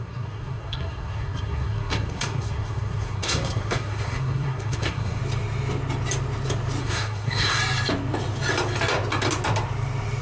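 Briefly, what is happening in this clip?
Scattered clicks, scrapes and metal-on-metal clinks of a screwdriver and parts as the head assembly is unfastened and pulled from a Riello oil burner's housing.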